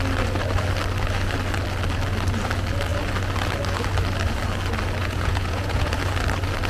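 Steady rain pattering, with many small drop ticks and a low steady hum underneath.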